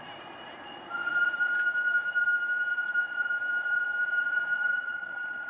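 Miniature park-railway locomotive whistle: one long, steady blast starting about half a second in and stopping just before the end, over the fainter running noise of the train.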